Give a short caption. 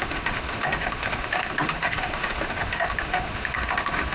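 Light rain falling on a tile roof.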